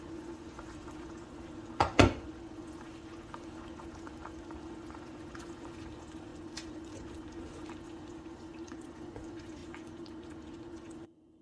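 Leek and vegetable soup boiling in a stainless-steel pot, a steady bubbling with a low hum under it, while a silicone spatula stirs it. Two sharp knocks about two seconds in are the loudest sounds. The sound cuts off abruptly near the end.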